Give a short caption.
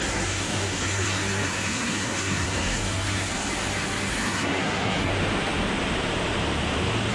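Rushing floodwater: a loud, steady noisy roar.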